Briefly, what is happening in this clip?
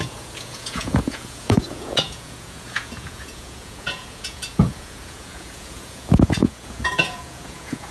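Cookware being handled, a metal pot and its lid clinking and knocking in scattered short knocks.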